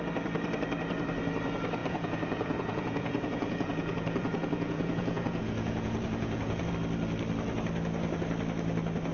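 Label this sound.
helicopter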